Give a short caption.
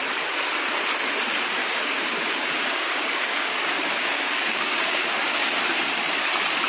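Small rocky forest stream rushing and splashing over stones in little cascades, a steady water rush.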